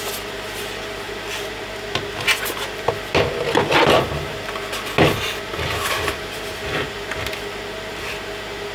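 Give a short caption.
Plastic housing of a Bosch VXAS012V18 handheld vacuum being pried apart with a metal pick: scattered sharp clicks and knocks with scraping and rubbing of plastic, heaviest in three spells, over a faint steady hum.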